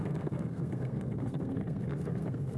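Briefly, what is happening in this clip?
Laotie ES19 electric scooter ridden over a rough dirt and gravel trail: a steady rumble of tyres on loose rock and wind on the microphone.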